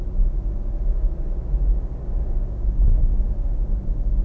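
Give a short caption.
Steady road and engine rumble inside a car cruising at about 65 km/h, picked up by a windshield dashcam.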